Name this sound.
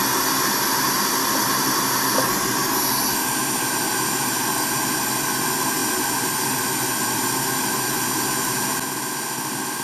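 background noise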